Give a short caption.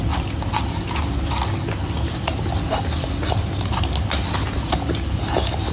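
Shar-Pei puppy licking yogurt from a plastic cup held to its mouth: faint, wet licking and smacking, with small clicks of tongue and muzzle against the plastic.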